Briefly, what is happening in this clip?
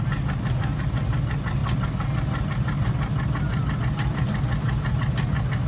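Vintage John Deere tractor engine running steadily, with an even, rapid firing beat.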